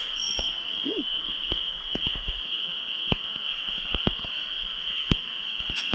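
A steady, high-pitched chorus of frogs calling, with faint scattered clicks.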